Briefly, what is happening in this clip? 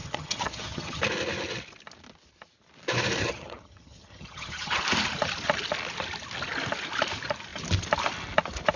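Jib sail of a Hobie Getaway catamaran flapping and its rigging rattling as the sail is unfurled: a rapid, irregular crackle and clatter, broken by two short gaps.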